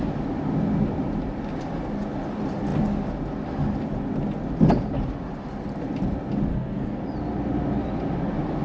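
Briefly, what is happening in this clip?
Car driving on a city street, heard from inside the cabin: a steady low rumble of road and engine noise with a hum underneath.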